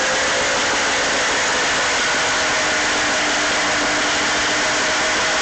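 Suzuki 40 hp outboard motor running steadily and loud, close to the microphone, on a newly fitted CDI ignition unit.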